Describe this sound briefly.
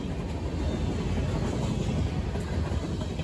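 Freight cars (covered hoppers and tank cars) rolling past close by: steady noise of steel wheels running on the rails.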